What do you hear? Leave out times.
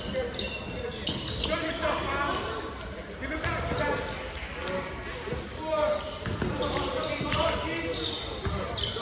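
Basketball being dribbled and bounced on a gym floor during a game, with players and spectators shouting, echoing in a large hall.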